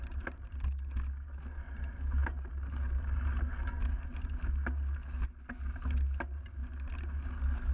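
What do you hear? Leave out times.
Wind buffeting the microphone of a handlebar-mounted camera on a mountain bike riding a dirt forest trail, a steady low rumble, with frequent sharp clicks and rattles from the bike jolting over the rough ground.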